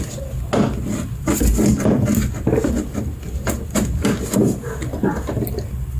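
Plastic EVAP charcoal vapor canister being twisted and pulled by hand in its loosened bracket: scattered light knocks and clicks, about half a dozen.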